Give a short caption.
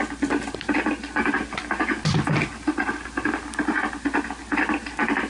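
Plush fleece blanket being rubbed and scratched close to the microphone.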